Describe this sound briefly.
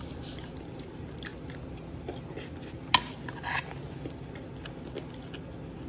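Close-up eating: a man chewing a mouthful of ice cream with Oreo and snack-cake pieces, with scattered sharp clicks and mouth smacks now and then. A steady low hum runs underneath.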